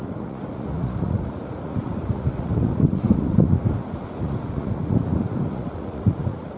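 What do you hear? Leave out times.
Strong wind buffeting the microphone over a rough, whitecapped sea, with the sea's wash underneath.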